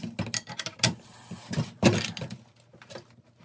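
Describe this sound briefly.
Black iron pipe fittings being handled and tightened with two pipe wrenches: irregular metallic clinks, knocks and scrapes as the wrenches grip the fittings and the pipe and tools are set down on the table, under a faint steady low hum.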